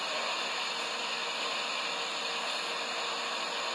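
Steady low hiss with no distinct events: the background noise of a phone recording in a small room.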